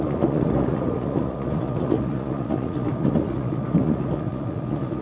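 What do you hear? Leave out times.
Cabin noise inside a Sonic tilting limited-express electric train running at speed: a steady rumble and clatter of the wheels on the rails, with a thin steady whine above it.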